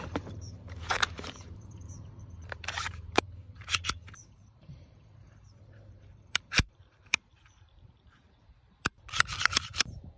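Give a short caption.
Smith & Wesson M&P 22 Magnum pistol being handled and its action worked by hand: a series of sharp mechanical clicks and short sliding rasps.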